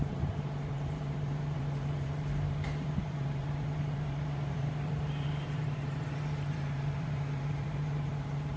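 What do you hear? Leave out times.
A steady low mechanical hum holding one unchanging pitch, like a motor or engine running.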